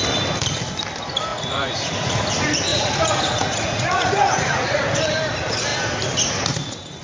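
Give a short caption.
Indoor volleyball rally: sharp smacks of the ball being served, passed and hit, several times, over a steady din of voices in a large, echoing hall.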